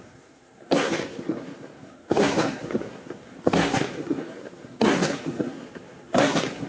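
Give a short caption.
Raccoon Fireworks 'Big Color' 200-gram consumer firework cake firing.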